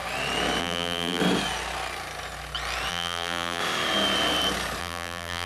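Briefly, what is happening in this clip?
Corded electric fillet knife running as it cuts through a bowfin fillet along the rib cage. Its motor whine comes and goes in about four stretches, bending in pitch as each stroke starts and ends.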